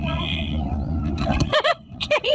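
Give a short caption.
Low rumble of wind buffeting a phone microphone.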